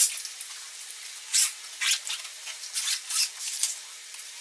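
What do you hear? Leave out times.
Handling noise of a nylon tactical backpack being packed and pressed by hand: irregular rustling of the fabric and light clicks and knocks of gear being moved about on a wooden table.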